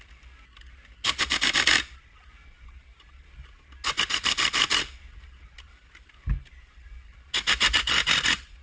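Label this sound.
impact wrench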